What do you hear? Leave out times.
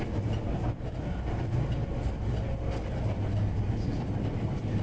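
Hankyu 9300 series electric train running at steady speed, heard on board: a steady low rumble of wheels on rail with clickety-clack from the rail joints.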